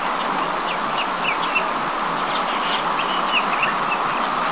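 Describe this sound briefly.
Many small birds chirping in short high calls scattered throughout, over a steady hiss.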